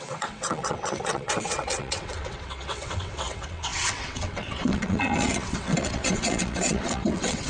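Hand tools working the rear leaf-spring shackle bolt loose under a car. Quick metallic clicking for the first couple of seconds, then irregular metal clunks and scraping.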